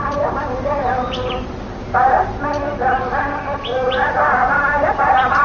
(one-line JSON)
{"title": "Munnar - Udumalpet Rd, Nullatanni, Munnar, Kerala 685612, India - Munnar - above the valley", "date": "2002-01-22 06:00:00", "description": "Munnar - above the valley, early morning", "latitude": "10.09", "longitude": "77.06", "altitude": "1472", "timezone": "Asia/Kolkata"}